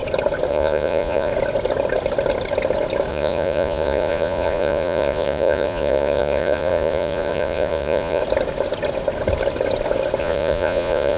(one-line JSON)
{"title": "Trehörningsjö, Bäck - Bubbling brook", "date": "2010-07-18 18:16:00", "description": "A small bubbling brook beside the small road bridge.The recording was taking place during the soundwalk on the World Listening Day, 18th july 2010 - Ljudvandring i Trehörningsjö.", "latitude": "63.69", "longitude": "18.86", "altitude": "160", "timezone": "Europe/Stockholm"}